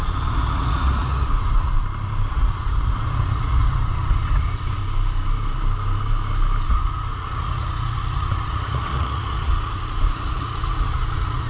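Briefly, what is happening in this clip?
A road vehicle running steadily, a continuous low engine and road rumble.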